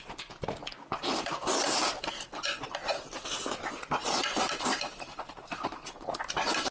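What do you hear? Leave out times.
Close-miked eating sounds: noodles being slurped and chewed, in short, irregular spurts with brief pauses between.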